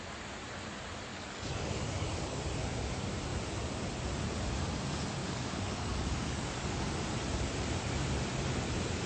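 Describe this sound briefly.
Small waterfall cascades rushing over rock into pools, a steady, even rush of falling water.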